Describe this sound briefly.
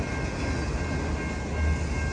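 CN autorack freight cars rolling steadily past at a level crossing: a continuous rumble and clatter of wheels on rail, with a few sharp clicks and steady high-pitched tones ringing over it.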